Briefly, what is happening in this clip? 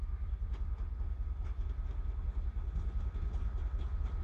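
TEP70 passenger diesel locomotive, with its V16 diesel engine, pulling a train away under power, its rumble growing louder as it approaches and passes.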